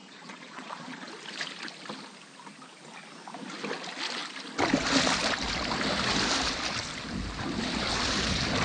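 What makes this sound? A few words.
kayak paddle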